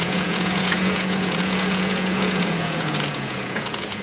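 Pedal-powered grain de-huller and cleaner running at normal pedalling speed: a steady hum from its belt-driven fan and flywheel under a dense hiss and fine crackle of wheat passing through the grinder and pouring down the chute.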